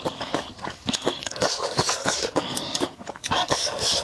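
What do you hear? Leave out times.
Close-miked eating: slurping thick noodles in chili sauce and wet, open-mouthed chewing, a dense run of quick smacking clicks.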